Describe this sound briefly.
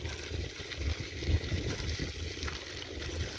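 Bicycle rolling along a dirt road, with wind rumbling on the phone's microphone and an occasional faint click.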